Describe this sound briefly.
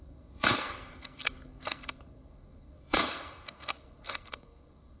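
Suppressed rifle shots from a bolt-action rifle firing 220-grain subsonic .300 Blackout through a PWS BDE 7.62 3D-printed titanium suppressor.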